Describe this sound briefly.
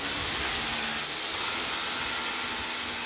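Handheld angle grinder with an abrasive disc grinding steel, running steadily under load.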